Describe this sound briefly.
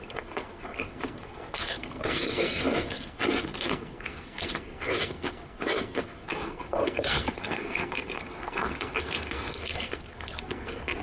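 Close-up eating sounds: crisp crunching bites and chewing of crispy-skinned fried chicken.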